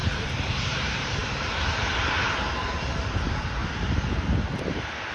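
Jet engine noise from an airliner taking off and climbing away: a broad rushing noise over a low rumble, easing slightly near the end.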